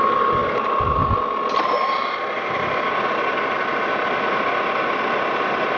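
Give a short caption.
Lodge and Shipley metal lathe spinning up.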